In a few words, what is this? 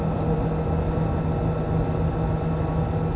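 rocket cabin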